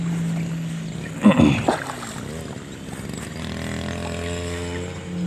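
A motor hums steadily at a low pitch. A person gives one short, loud exclamation about one and a half seconds in.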